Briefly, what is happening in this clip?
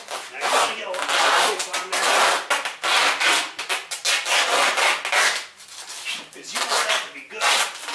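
Duct tape being pulled off the roll in repeated ripping strokes as it is wound round and round, with a few short pauses.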